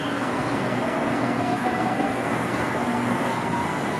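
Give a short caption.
BTS Skytrain electric train at an elevated platform.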